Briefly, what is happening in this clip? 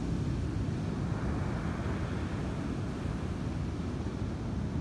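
Wind rumbling steadily on the microphone, with ocean surf washing in behind it.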